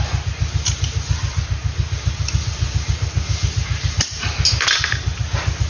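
Several sharp metallic clicks of pliers bending and snipping galvanised wire for a rat-trap frame, over a steady, fast low throb of a motor running.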